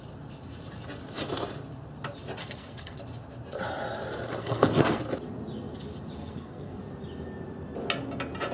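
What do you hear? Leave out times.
Light metallic clinks and taps from nuts being threaded onto the spring bolts at an exhaust pipe flange and tools being handled.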